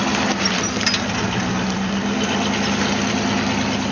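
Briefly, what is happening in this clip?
Engines of modified off-road 4x4s crawling over rocks, running under load with the revs varying.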